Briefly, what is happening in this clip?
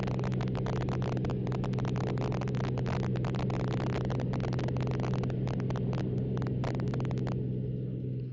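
Loud, steady drone of a light single-engine aircraft's piston engine and propeller, heard inside the cabin in flight, with dense crackling of wind on the microphone.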